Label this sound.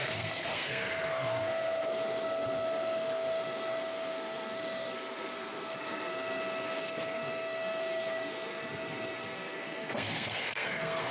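power tool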